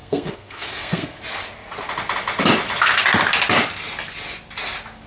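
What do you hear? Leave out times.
Aerosol spray-paint can hissing in short bursts as a coat goes on.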